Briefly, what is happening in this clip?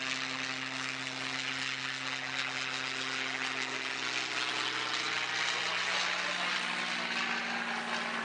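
North American P-51D Mustang's Packard Merlin V-12 engine and propeller running through an aerobatic display.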